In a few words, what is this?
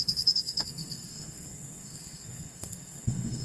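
cricket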